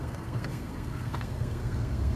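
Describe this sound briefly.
Steady low hum of a Honda Ridgeline idling, heard from inside the cabin, with a few faint clicks as a USB cable is handled and plugged into the console's USB port.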